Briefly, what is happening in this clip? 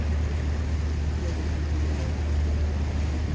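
Seine river tour boat under way, a steady low rumble.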